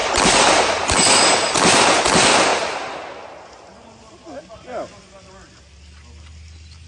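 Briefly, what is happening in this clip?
9mm pistol shots.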